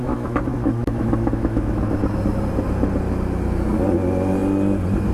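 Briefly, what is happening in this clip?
Kawasaki Z900's inline-four engine with an SC-Project aftermarket exhaust, revving up in several short rising pulls as the bike accelerates.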